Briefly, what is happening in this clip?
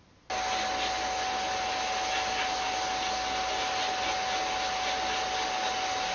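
A burner runs with a loud steady rush and a high steady whine.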